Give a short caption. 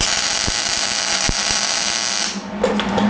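MIG welder laying a tack weld on a chassis tube.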